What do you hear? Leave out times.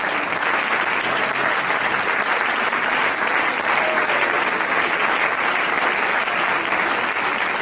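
Concert audience applauding, a steady, dense clapping that holds at the same level throughout.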